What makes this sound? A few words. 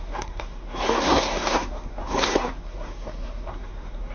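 slurping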